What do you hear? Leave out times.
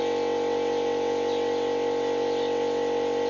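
Electric air compressor running with a steady hum, inflating a motorcycle tyre.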